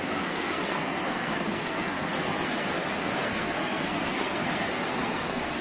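River water rushing over shallow rapids: a steady, unbroken rush of a fast, swollen river.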